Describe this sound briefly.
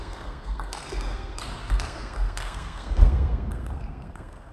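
Table tennis rally: the plastic ball clicking off the rubber bats and bouncing on the table in quick succession.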